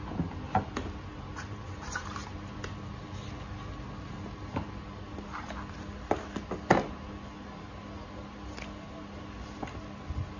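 Light handling noise from a cardboard box and paper: scattered taps, clicks and rustles as the box insert and a paper manual are lifted out, loudest about six and a half seconds in, over a faint steady hum.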